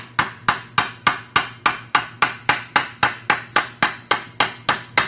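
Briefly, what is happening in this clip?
Hammer striking an aluminum strip held over steel vise jaws, forming a bend.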